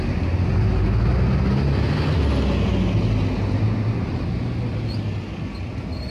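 Street traffic with a heavy motor vehicle passing: a low engine rumble swells about a second in and then slowly fades away.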